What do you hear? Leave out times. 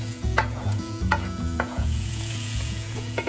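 Pork pieces and shallots sizzling in oil in a nonstick frying pan while a wooden spatula stirs them, scraping and knocking against the pan several times. The raw pork is being fried until it is no longer pink.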